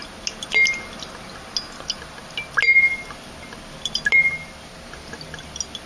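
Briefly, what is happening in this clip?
Liquid stop-leak sealant dribbling from its can into a glass jar of water, with small drips and plinks. About four sharp glass clinks each ring briefly at one high pitch.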